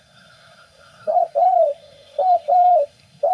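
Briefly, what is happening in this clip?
Spotted doves cooing.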